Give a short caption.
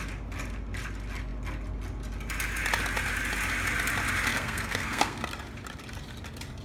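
Vertical blinds clacking and rattling as they are handled.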